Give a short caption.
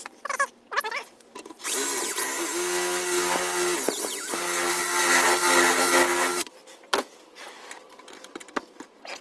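Electric drill drilling out the triangular security screws of a space heater's sheet-metal case.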